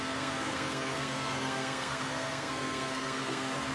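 A steady low hum with an even hiss, unchanging throughout, like a running fan or small motor.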